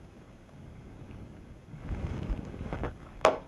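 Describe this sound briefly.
A shot glass being handled on a bar counter.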